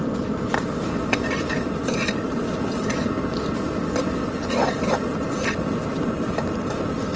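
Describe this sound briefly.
A metal spoon and slotted ladle stir and scrape puffed rice around a steel pan, with dry rustling and irregular clinks against the pan's sides, as turmeric and chilli powder are tossed through the puffed rice. A steady hum runs underneath.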